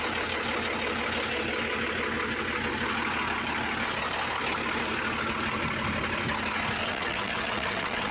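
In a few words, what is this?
diesel engine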